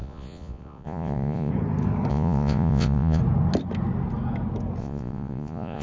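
A motor starts up suddenly about half a second in and keeps running with a steady low hum. A run of sharp clicks sounds over it in the middle.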